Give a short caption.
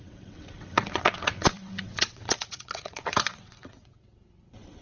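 A car tyre rolling slowly over objects and crushing them: a string of separate crunching and crackling bursts.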